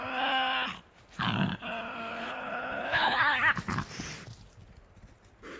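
Tasmanian devil growling: a long droning growl that rises in pitch and stops about half a second in, a short low grunt, then a second long growl that breaks into a wavering, warbling snarl, followed by a few fainter grunts.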